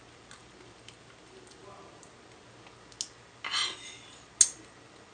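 A person eating a leafy arugula (gerger) salad from a forkful: faint mouth clicks and smacks while chewing, a short breathy sound about two-thirds of the way through, then one sharp click.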